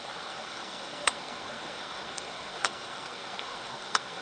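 Three sharp ticks, about a second and a half apart, over a faint steady hiss.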